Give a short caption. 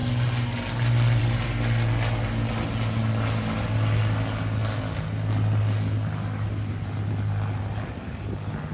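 Avro Lancaster bomber's four Rolls-Royce Merlin piston engines and propellers droning as it flies low past.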